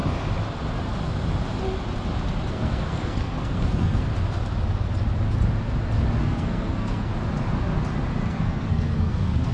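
Steady outdoor city noise: a rumble of road traffic with wind on the microphone.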